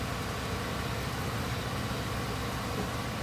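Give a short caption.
Diesel engine and hydraulics of a continuous-flight-auger piling rig running steadily while the auger is drawn up out of a pile bore and concrete is left in the hole.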